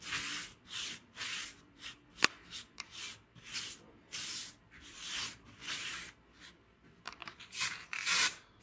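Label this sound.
spray can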